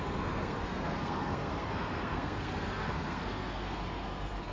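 Steady road traffic noise: a vehicle's tyres and engine on the road, swelling slightly in the middle.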